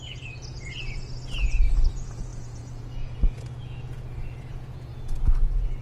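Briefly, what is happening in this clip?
Birds singing in short repeated chirping phrases over a steady low hum, with several low rumbling swells.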